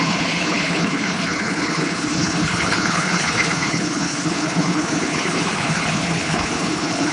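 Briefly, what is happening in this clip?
Electric walk-behind floor grinder running steadily, its grinding head working dry over a concrete floor.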